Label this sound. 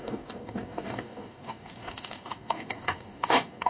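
battery casing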